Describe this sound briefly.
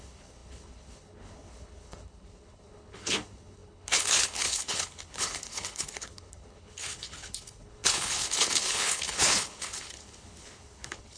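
Plastic packaging being torn open and crinkled by hand.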